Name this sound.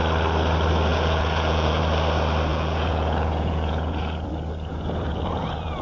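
engine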